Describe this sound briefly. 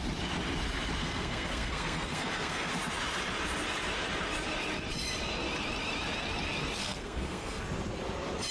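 South Western Railway electric multiple-unit trains running over the junction's pointwork.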